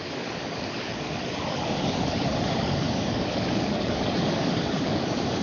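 Surf breaking on the beach: a steady rushing that grows louder about one and a half seconds in.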